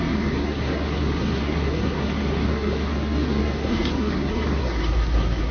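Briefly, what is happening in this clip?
Interior running noise of a Leyland Olympian double-decker bus, its Cummins LT10 diesel engine and ZF Ecomat automatic gearbox heard from inside the passenger saloon.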